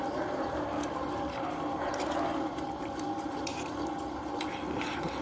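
A person chewing and slurping soft rice noodles, with a few sharp wet mouth clicks over a steady low hum.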